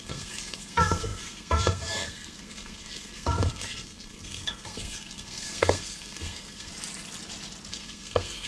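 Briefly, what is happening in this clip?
Wooden spatula stirring and scraping chicken curry in a pan over a steady frying sizzle, with irregular knocks of the spatula against the pan.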